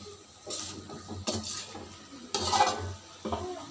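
A wooden spatula stirs and scrapes a vegetable stir-fry around a metal wok in several separate strokes. The loudest stroke comes a little before three seconds in.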